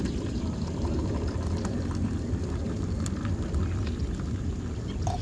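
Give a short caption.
Coffee pouring from a collapsible kettle into stainless steel mugs, over a steady low rumble.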